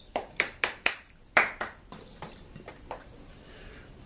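Eating by hand at close range: a quick run of short sharp smacks and clicks, about six in the first two seconds, then only faint ticks.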